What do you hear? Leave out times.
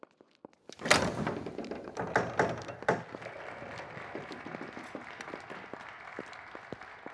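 Footsteps click faintly.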